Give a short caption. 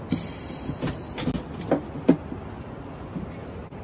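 Wooden sticks knocking and scraping against square metal tins set in hot ashes and embers, as the fire around them is poked and rearranged. The knocks are scattered.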